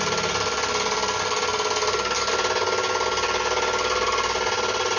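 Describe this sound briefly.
Super 8 film projector running: a steady motor and fan hum with several held tones, unchanging in level.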